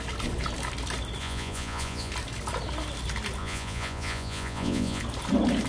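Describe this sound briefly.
Small garden fountain trickling and splashing steadily into a shallow pond.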